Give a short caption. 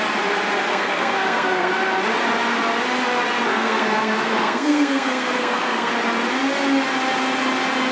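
Countertop blender motor running steadily at high speed, puréeing a thick mix of bananas, figs and carob.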